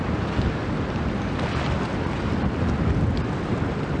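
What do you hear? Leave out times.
Strong wind buffeting the microphone, a steady low rumbling noise, over the churning water of a river cruise ship's propeller wash as it manoeuvres close by.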